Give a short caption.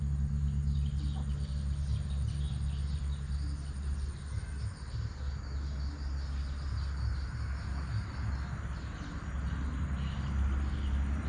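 Low rumble of traffic on a nearby highway.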